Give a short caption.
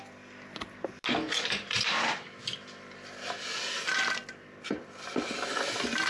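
Chopped vegetables being scraped by hand off a wooden cutting board into a metal kazan: repeated rough scrapes of hand and board with pieces tumbling into the pot, over and over.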